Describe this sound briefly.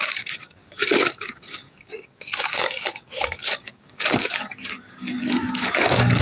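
Paper wrapping of an NPR parts package rustling and crackling in gloved hands, a string of short irregular rustles as it is handled and opened.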